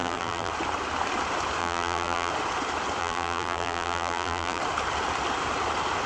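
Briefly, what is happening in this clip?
A crowd of fish thrashing and splashing at the water's surface in a feeding frenzy, a steady churning of water.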